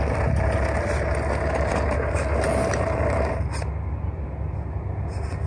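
Redcat Gen 8 RC crawler's electric motor and gears whining under load while it climbs rock, with its tyres clicking and scraping over the stones. The whine stops about three and a half seconds in.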